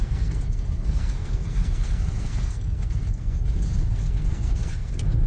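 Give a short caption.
Motorhome driving slowly on a gravel forest road: a steady low engine and road rumble with light rattling and clicking throughout.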